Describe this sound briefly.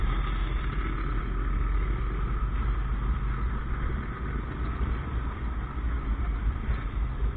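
Motorcycle running steadily under way on a street, with a steady low rumble.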